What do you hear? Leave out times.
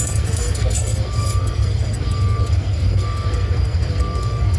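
Steady low outdoor rumble.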